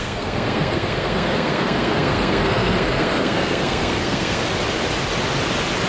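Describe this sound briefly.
Steady rushing of creek water flowing down its bed, its level shifting abruptly a few times.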